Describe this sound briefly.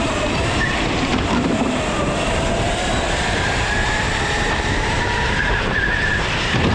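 Go-karts racing on an indoor concrete track, heard from on board: their motors whine, the pitch rising and falling with speed through the corners, with several karts running close together.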